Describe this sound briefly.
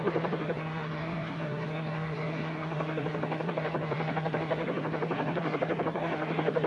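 Helicopter in flight: a steady drone of rotor and engine with a constant low hum.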